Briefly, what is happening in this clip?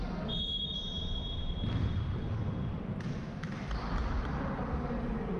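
Basketball game in an echoing sports hall: a ball bouncing, players' shoes squeaking on the court now and then, and players' voices.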